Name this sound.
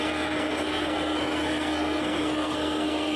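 machine engine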